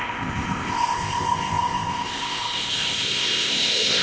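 Miniature live-steam locomotive, a pseudo Midland Compound: a steady whistle blast of nearly two seconds starting about a second in, over a hiss of steam that swells toward the end.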